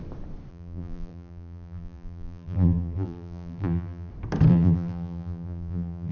De Krijtberg Singel, Binnenstad, Amsterdam, Nizozemsko - De Krijtberg
De Krijtberg of Sint-Franciscus Xaveriuskerk is een rooms-katholieke rectoraatskerk in het centrum van Amsterdam, gewijd aan de heilige Franciscus Xaverius. De kerk staat aan het Singel en maakt deel uit van binnenstadsparochie van de Heilige Nicolaas. Hij staat in de volksmond ook wel bekend als De Rijtjeskerk.
Amsterdam, Netherlands, 27 February